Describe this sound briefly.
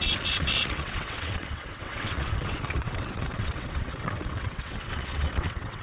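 Wind buffeting the microphone of a vehicle travelling over a gravel road, with a steady low rumble.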